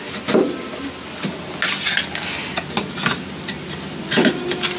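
Light knocks and clicks of thin MDF toolbox panels being handled and fitted together, about half a dozen short taps scattered over a few seconds, the loudest near the end.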